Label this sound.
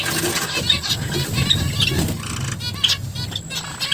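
finch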